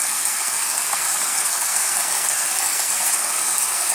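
Shallow water rushing steadily across and through the bamboo slats of a traditional fish trap, a constant streaming wash with a few faint ticks.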